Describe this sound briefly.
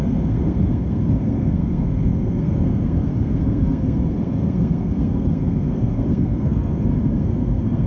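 Cabin noise of a JetBlue Airbus A321 climbing after takeoff: a steady low roar of engines and airflow heard from a window seat.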